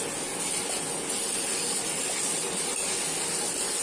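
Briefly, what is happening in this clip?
Thick tomato pizza sauce sizzling in a metal kadhai while a spatula stirs it, with scattered scrapes and clicks against the pan.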